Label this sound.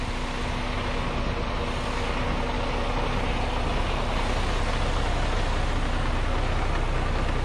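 truck engine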